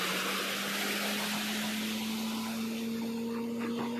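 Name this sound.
motorboat engine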